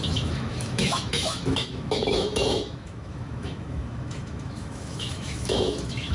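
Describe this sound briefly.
A gas wok burner runs steadily under an iron wok while a steel ladle swirls hot oil in it, clanking against the wok several times.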